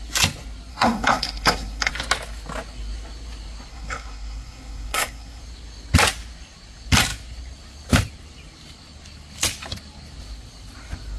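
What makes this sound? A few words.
tool strikes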